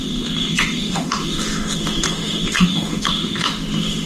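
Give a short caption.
A man eating grilled mutton leg meat: chewing, with small irregular clicks from his mouth and hands on the plate.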